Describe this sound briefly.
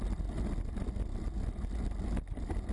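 Loud, steady rumble of wind and vibration on a mountain bike's action-camera microphone as the bike rides a dirt forest trail, with a few sharp knocks from bumps.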